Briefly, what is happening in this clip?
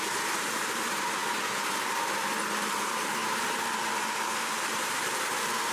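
Lionel O-gauge model freight train rolling past close by on three-rail track: a loud, steady rolling of metal wheels on the rails, with the clickety clack of the cars running over the track.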